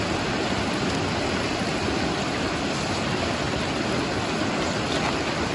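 Steady rushing of a river flowing over its stony bed.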